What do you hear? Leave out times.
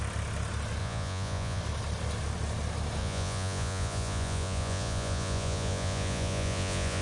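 Powertrac Euro 50 tractor's diesel engine running steadily under load, driving a paddy thresher through its PTO shaft, with the thresher drum running. A steady low, evenly pulsing hum with a noisy whir above it.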